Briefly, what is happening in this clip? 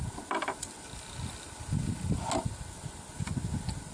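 Gusty wind rumbling on the microphone, with a few small clicks and knocks from gear being handled on a wooden table.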